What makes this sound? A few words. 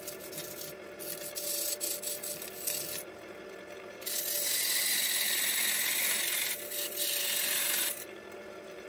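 lathe sanding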